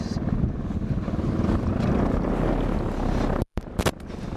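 Paramotor's Bailey two-stroke engine running with its propeller turning behind the pilot during a launch run, mixed with wind noise on the microphone. Near the end the sound cuts out for a moment, followed by a sharp click.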